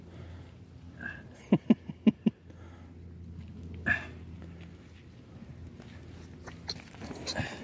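A dog giving four quick yips in a row about one and a half seconds in and one more near the middle, over the low scuffle of a hand digging into a sandy rabbit hole.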